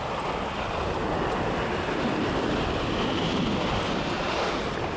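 Ocean swell surging and washing up a rock ledge, swelling louder about three seconds in, with wind on the microphone.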